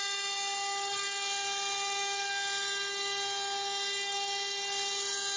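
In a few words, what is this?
CNC router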